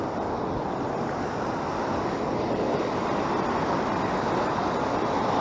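Ocean surf washing in over the shallows, a steady rushing wash of broken waves, with some wind on the microphone.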